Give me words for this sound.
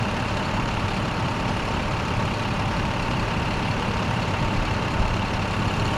Sound effects > Other mechanisms, engines, machines
Medium duty idle and drive away 9.3
Medium duty medic truck idling then driving away in ambulance bay at OSU University Hospital, Ohio. Also heard in recording is truck doors closing. Recorded by me on zoom h1essential September, 2025